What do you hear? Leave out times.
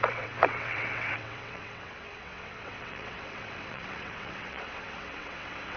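Steady hum and hiss of the Apollo 15 air-to-ground radio channel with no one talking.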